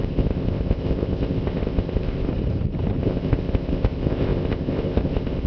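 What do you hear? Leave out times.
Riding a touring motorcycle at steady cruising speed: a constant low rumble of wind on the microphone mixed with road and engine noise, with no change in speed.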